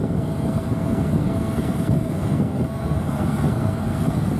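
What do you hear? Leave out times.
Kubota L5018VN tractor's 50 hp four-cylinder 2.4-litre diesel engine running under load while driving a rear rotary tiller through dry paddy stubble.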